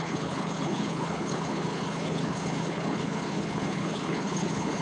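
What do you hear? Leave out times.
Sawmill machinery running steadily, the big circular head saw spinning and the belt conveyor moving, a constant hum.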